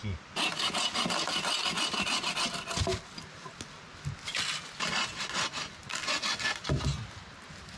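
Bow saw cutting through a log with quick back-and-forth strokes, in two runs with a pause of about a second and a half between them.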